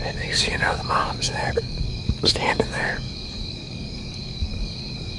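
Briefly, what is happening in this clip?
A man whispering in short bursts over a steady insect chorus, the insects trilling at a constant high pitch.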